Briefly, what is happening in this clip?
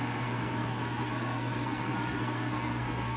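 Steady machine hum in a small room: a constant low drone with fainter steady tones above it, unchanging throughout, with a couple of faint clicks.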